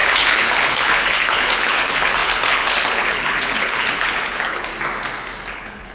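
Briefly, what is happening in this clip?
Audience applauding: dense, steady clapping that starts at once.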